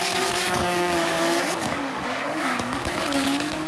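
Drift car sliding at full power: the engine is held high in the revs, its pitch wavering up and down and dipping twice in the second half as the throttle is worked. The rear tyres squeal and skid through the smoky slide.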